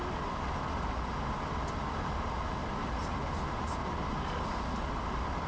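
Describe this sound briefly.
Steady cockpit noise of an Airbus A340-600 on the ground: a constant low rumble with a hiss of air and a faint steady tone, without any change.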